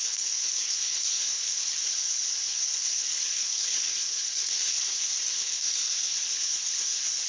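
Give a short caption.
K'NEX model of a Fairbanks Morse engine running: its plastic gears, shafts and flywheel whir steadily, high-pitched, with scattered clicks and rattles from the meshing gears.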